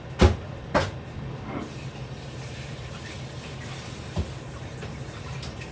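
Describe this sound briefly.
Kitchen cupboard and cookware being handled.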